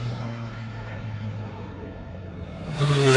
Silverstone Circuit, Towcester, UK - british motorcycle grand prix ... 2021
moto grand prix qualifying two ... wellington straight ... dpa 4060s to MixPre3 ...
28 August 2021, ~15:00